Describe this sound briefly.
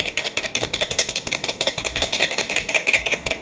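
Small fork picking and packing shisha tobacco into a hookah bowl, its tines making rapid, uneven clicks against the bowl.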